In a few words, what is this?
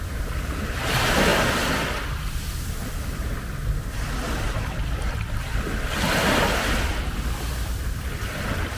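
sea waves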